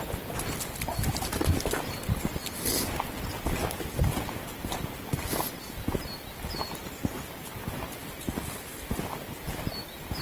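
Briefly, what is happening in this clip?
Footsteps of a walker crunching along a muddy gravel track, picked up by a phone in a jacket chest pocket, a steady run of short scuffs and knocks.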